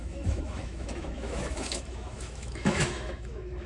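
Low steady room hum with a few faint knocks and rustles, and one slightly louder short sound about three seconds in.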